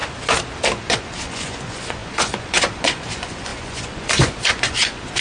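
A tarot deck being shuffled by hand: irregular short clicks and slaps as the cards knock together, in loose clusters.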